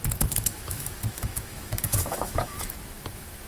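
Computer keyboard being typed on: a short run of irregular keystrokes that thins out near the end.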